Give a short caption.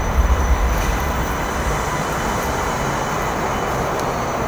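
Steady background hum of a rail transit station concourse.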